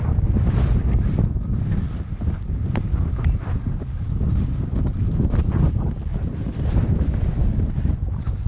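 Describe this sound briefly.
Loud, steady wind buffeting the microphone of a camera worn by a rider on a moving horse: a low, rushing rumble with irregular gusts and knocks.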